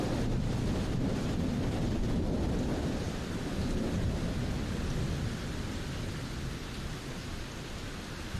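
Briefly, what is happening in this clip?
Steady rain hiss that slowly fades.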